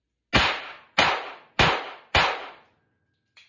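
Four 9mm pistol shots from a Glock 43X, a little over half a second apart, each a sharp crack that rings out briefly. Near the end come a few light clicks and a clatter as the magazine is dropped out of the pistol for a reload.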